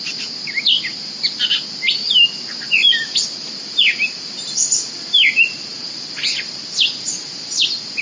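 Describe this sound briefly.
Songbirds chirping and calling in quick, short notes throughout, over a steady high-pitched insect drone.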